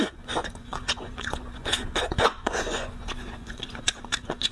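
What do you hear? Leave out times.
A person gnawing and chewing on braised beef bone sections and their marrow: a dense, irregular run of clicks, smacks and crunches, over a faint steady hum.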